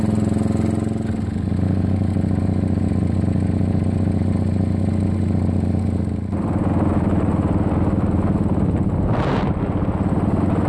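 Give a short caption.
Motorcycle engine running steadily while riding along a road, heard from on the bike.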